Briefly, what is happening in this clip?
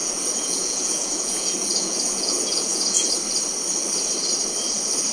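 Night insect chorus: crickets trilling steadily in several high pitches, one layer pulsing quickly.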